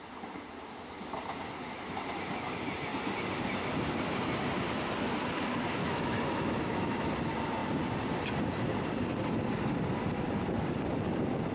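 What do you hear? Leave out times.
Ten-car Korail 311000-series electric commuter train running past: steady wheel-and-rail noise that swells as it comes alongside and fades as it goes, with faint wheel squeal.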